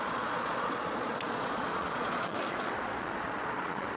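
Steady hum of road traffic passing, with one sharp click about one and a half seconds in.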